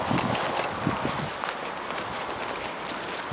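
Footsteps and a dog's paws on asphalt during a walk beside a bicycle: irregular soft steps with scattered light clicks.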